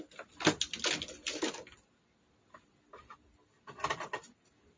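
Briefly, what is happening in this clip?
Clicking and rattling of a screwdriver, cable connectors and wiring against a flat-screen TV's sheet-metal rear chassis, in short irregular bursts.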